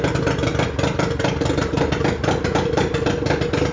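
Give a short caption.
Parsun 25 two-stroke outboard engine running steadily with its gearcase removed and cooling water fed in from a hose. Run this way it no longer overheats, which most likely puts the earlier overheating down to a weak water pump in the gearcase.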